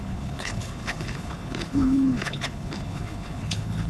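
A person chewing a mouthful of young tamarind and shrimp salad, with small crunching clicks scattered throughout. A brief low falling hum comes a little over one and a half seconds in.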